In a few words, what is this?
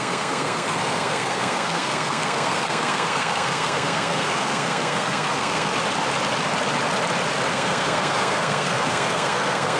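stream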